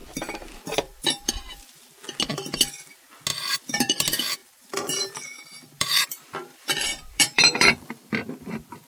Just people having dinner